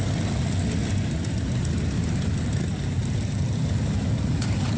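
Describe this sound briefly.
A pack of big touring motorcycles running at low speed as they roll slowly past in a line. Their engines make a steady low sound with no single rev standing out.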